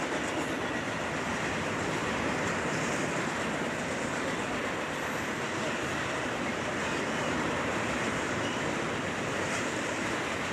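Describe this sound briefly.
Freight train rolling past: the steel wheels of loaded flatcars and autorack cars clattering and rumbling on the rails in a loud, steady noise.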